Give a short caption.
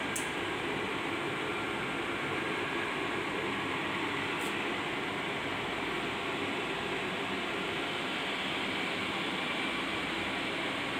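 Steady rushing hum of air conditioning and equipment cooling in a room of railway signalling relay racks.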